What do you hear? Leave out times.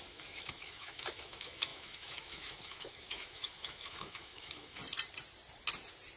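Pliers clicking and scraping on enamelled copper wire as the old windings are worked out of a pool pump motor's stator, in short irregular clicks throughout.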